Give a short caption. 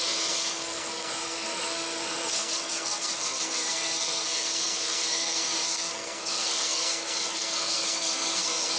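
Electric arc welding on steel bars: a continuous crackling sizzle with a few brief breaks, over a steady hum.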